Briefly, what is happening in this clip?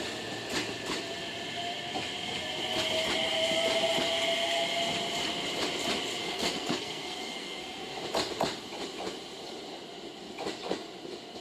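JR West 227 series electric train pulling out of a station and running past.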